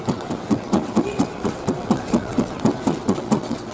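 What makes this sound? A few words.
dough patting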